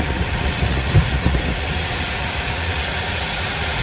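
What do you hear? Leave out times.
Tractor running steadily as it drives along, with frequent knocks and rattles over the engine noise.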